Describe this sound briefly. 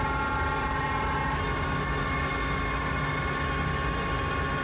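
Makino KE55 CNC vertical mill spindle running with a steady high whine made of several tones.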